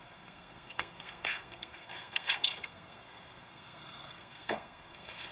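Handling noise: a click, then a run of clicks and clatter from alligator clips being unclipped and a plastic ESD tray lifted off the table, and a single knock about four and a half seconds in.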